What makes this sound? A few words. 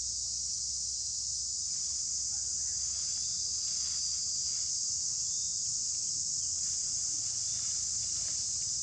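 insects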